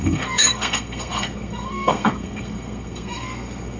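Domestic cat giving a few faint short mews. A sharp click about half a second in and a pair of knocks a little after two seconds are louder than the mews.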